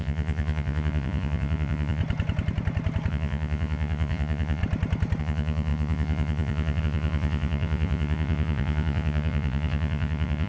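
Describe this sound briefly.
Small tractor's single-cylinder diesel engine running steadily under work with a rapid, even chugging beat as it plows.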